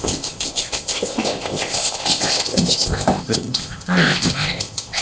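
Yorkshire terrier puppies and their mother at play: short yips and whines mixed with quick clicking of claws on a wooden floor.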